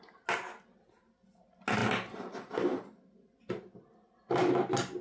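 Hands handling unboxing items on a desk: a series of short knocks, clacks and rustles as the RCA cable is set down and the packing papers are picked up, with a cluster of them near the end.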